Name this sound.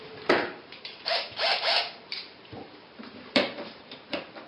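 cordless screwdriver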